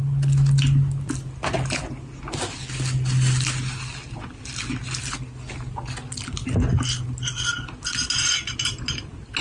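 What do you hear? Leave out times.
Close-up mouth sounds of someone chewing a soft brioche-bun burger: wet smacks and small crackles.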